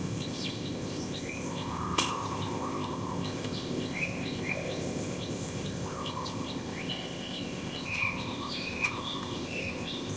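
Outdoor ambience of many short, high bird chirps over a steady low background noise, with one sharp click about two and a half seconds in.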